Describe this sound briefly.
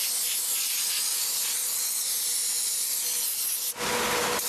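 A pressurised jet of cleaning spray hissing steadily against machinery, over a thin steady hum.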